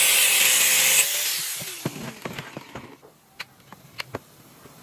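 Angle grinder grinding off screw tips sticking out of wood, a steady hissing grind over the motor's whine. About a second in it is switched off and winds down, falling in pitch, followed by a run of light knocks and clicks as the wood and tools are handled.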